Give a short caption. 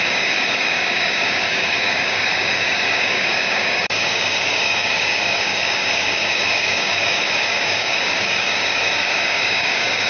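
F-35B Lightning II jet engine running steadily at idle: a loud, even high-pitched whine over a rush of noise.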